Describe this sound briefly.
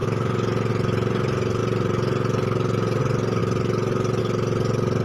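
Outrigger boat's (bangka's) engine running steadily under way over the rush of water along the hull.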